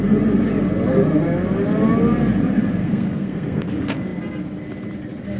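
City bus engine heard from inside the cabin, revving as the bus pulls forward, with a whine that rises in pitch. A single sharp click comes about four seconds in.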